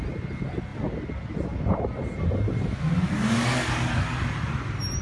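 BMW Z4 coupé accelerating past over steady traffic noise. Its engine note rises, and the sound is loudest as it goes by about three and a half seconds in.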